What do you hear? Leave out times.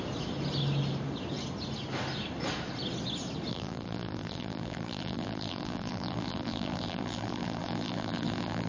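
Street ambience: a steady wash of traffic noise.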